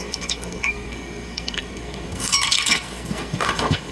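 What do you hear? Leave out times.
Light clinks and clicks of glass and kitchen utensils being handled against a ceramic bowl.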